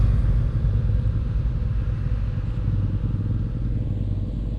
road to vianden, motorbikes
A group of motorbikes driving down the road to Vianden.
Straße nach Vianden, Motorräder
Eine Gruppe von Motorrädern fahren hinunter auf der Straße nach Vianden.
Route de Vianden, motocycles
Un groupe de motards remonte la route en direction de Vianden.
Project - Klangraum Our - topographic field recordings, sound objects and social ambiences